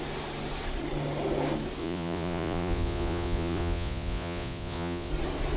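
Pressure washer spraying a jet of water into a car's rear wheel arch and tyre: a steady hiss of spray over the low hum of the washer's pump motor.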